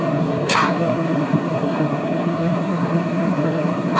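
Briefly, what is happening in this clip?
Steady hum of kitchen ventilation.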